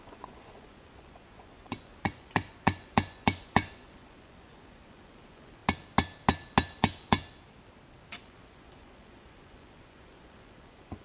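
Hand hammer striking a chisel on the steel anvil to cut a small forged fish hook free of the wire, in sharp ringing metal strikes. Two runs of quick blows about three a second, seven then six after a short pause, are followed by two lighter single taps.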